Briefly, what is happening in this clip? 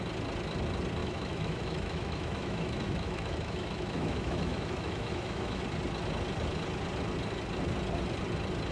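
Kashima Rinkai Railway 6000-series diesel railcar running, heard from inside the passenger cabin: a steady engine and running noise with a low rumble.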